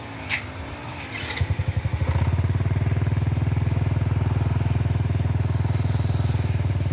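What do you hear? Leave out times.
Honda GX35 four-stroke brush cutter engine running, its pitch wavering up and down.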